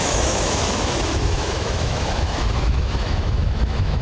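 Jet airliner passing low overhead on landing approach: a steady engine roar with a heavy low rumble and a high whine that falls in pitch over the first second or so, with wind on the microphone.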